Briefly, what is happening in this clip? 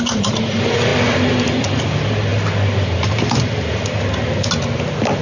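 Clicks and rattles of the plastic-and-metal drive caddy and SATA cables of a Dell OptiPlex 7070 small-form-factor PC being handled while a 2.5-inch SSD is fitted.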